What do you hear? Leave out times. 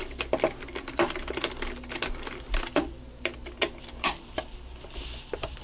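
A small screwdriver loosening the screws in the plastic housing of a Mission TPR launcher.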